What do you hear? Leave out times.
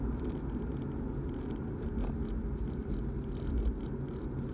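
Interior driving noise of a Nissan Altima: a steady rumble of engine and road noise with a faint hum.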